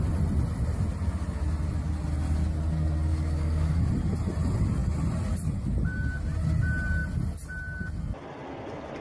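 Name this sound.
truck engine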